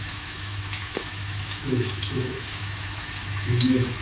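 Sliced onions frying in hot oil in a pan: a soft steady sizzle with scattered small pops.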